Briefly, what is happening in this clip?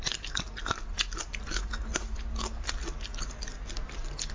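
Close-miked eating sounds: a person chewing and biting spicy food, with a dense run of sharp, crisp clicks and crunches.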